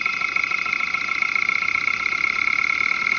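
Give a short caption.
Kalok KL-320 MFM hard drive running with its cover off, making a continuous fast buzzing rattle as its head arm seeks back and forth.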